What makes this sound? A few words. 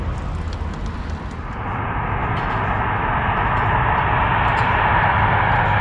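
aircraft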